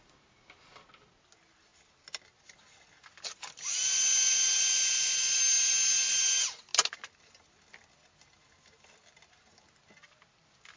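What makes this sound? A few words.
heat gun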